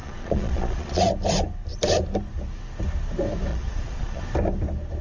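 Cordless DeWalt impact driver driving screws into plywood in several short bursts, the loudest about one to two seconds in, with shorter runs later. A steady low rumble lies underneath.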